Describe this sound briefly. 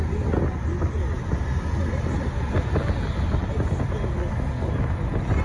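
Steady low rumble of a moving vehicle's engine and road noise, with indistinct voices faintly beneath it.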